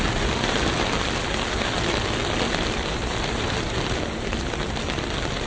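Steady rainfall, an even hiss of rain falling with no other distinct sound standing out.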